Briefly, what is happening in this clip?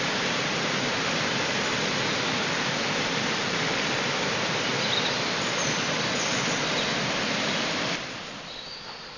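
Steady rush of mountain water, with small birds chirping above it now and then.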